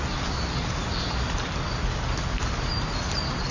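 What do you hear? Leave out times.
Portable gas grill burners hissing steadily.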